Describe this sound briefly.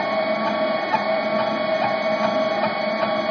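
Delta 3D printer printing, its stepper motors running with a steady whine and faint scattered ticks as the carriages, driven by braided filament line instead of belts, move the print head.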